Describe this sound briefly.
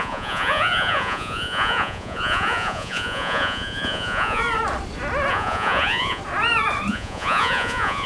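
Newborn Scottish terrier puppies crying: a run of high, squeaky rising-and-falling squeals, several at times overlapping.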